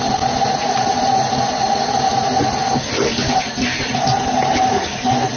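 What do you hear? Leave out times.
Bathroom sink tap running steadily with a faint steady whine in the flow, the stream broken up now and then by splashes as the face is rinsed of cleanser.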